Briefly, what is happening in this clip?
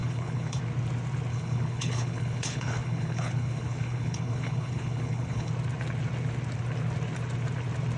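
Food cooking on a stove: a steady hiss over a low hum.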